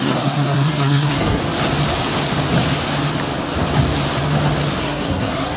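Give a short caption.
Yamaha 200 outboard motor running under way, a low steady hum, over water rushing and splashing past the hull, with wind buffeting the microphone.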